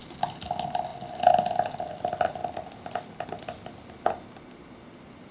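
Thick egg-yolk cake batter pouring through a stainless steel mesh sieve into a glass bowl: a steady ringing tone with small crackling pops while the stream runs. It stops with a sharp click about four seconds in.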